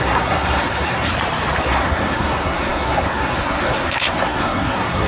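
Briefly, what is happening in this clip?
Siemens Vectron electric locomotive approaching along the track.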